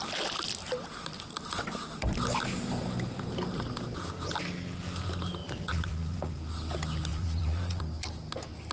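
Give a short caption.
Handling noise in a small fishing boat: scattered knocks and clicks of hands and tackle against the boat.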